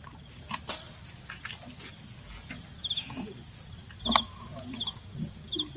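Insects in the background: short chirps about once a second over a steady high-pitched whine, with a few faint clicks and one sharper tap a little past the middle.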